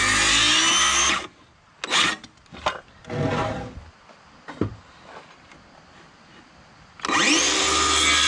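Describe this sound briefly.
DeWalt cordless circular saw cutting through rough-sawn lumber.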